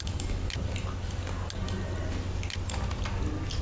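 Isolated clicks of computer keys, a few close together but mostly about a second apart, over a low steady hum.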